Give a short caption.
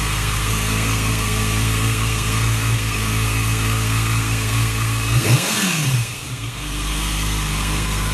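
Kawasaki Ninja ZX-6R 636 inline-four idling steadily through a Scorpion slip-on exhaust.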